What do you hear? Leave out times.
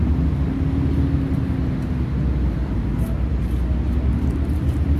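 Road traffic: a steady low rumble of cars and vans on the adjacent road.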